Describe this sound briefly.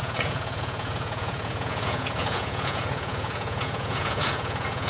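John Deere 5105 tractor's three-cylinder diesel engine running steadily while it pulls a tine cultivator and fertilizer drill, with occasional sharp clicks and rattles.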